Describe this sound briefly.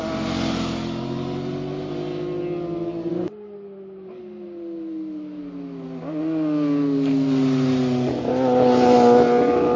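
Sport motorcycles, among them a Honda CBR1000RR, passing one after another through a canyon corner. Each engine note swells and fades, its pitch rising and falling with the throttle. Several separate passes follow each other with abrupt cuts between them.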